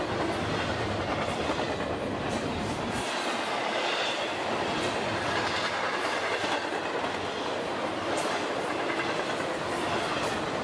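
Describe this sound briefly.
Norfolk Southern double-stack intermodal freight cars rolling past at close range: a steady loud rumble of steel wheels on rail with clickety-clack over the rail joints. A wavering high squeal from the wheels comes and goes.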